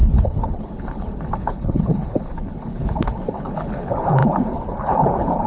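Underwater sound picked up by a camera held below the surface: a muffled, uneven low rumble of moving water with scattered faint clicks and pops.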